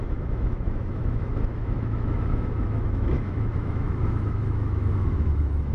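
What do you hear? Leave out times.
Motorcycle riding through dense city traffic beside trucks: a steady mix of engine, tyre and traffic noise.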